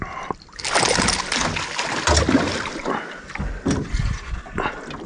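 A hooked peacock bass (tucunaré-açu) thrashing and splashing at the surface beside the boat during the fight. The splashing comes in surges, heaviest from about a second in, with more bursts near the middle and toward the end.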